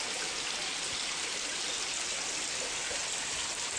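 Steady rain falling, with muddy rainwater runoff flowing in a small stream over the ground.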